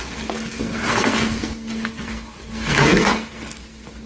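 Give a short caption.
Cardboard scraping and rustling as a boxed power drill is slid and lifted out of a corrugated shipping carton, with plastic air-cushion packing crinkling; irregular bursts.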